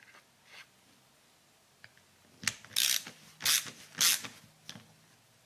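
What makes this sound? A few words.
ratchet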